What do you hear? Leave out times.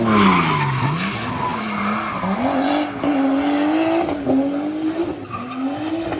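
Nissan S13's stock RB25DET turbocharged straight-six revving up and dropping back over and over while drifting, with the rear tyres skidding and squealing.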